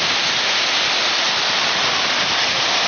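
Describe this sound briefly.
Waterfall pouring down a rock face close by.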